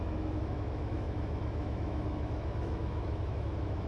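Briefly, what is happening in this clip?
John Deere 4620 tractor's six-cylinder diesel engine running steadily as the tractor drives.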